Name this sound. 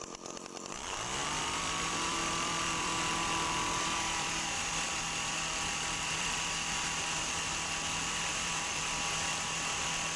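chainsaw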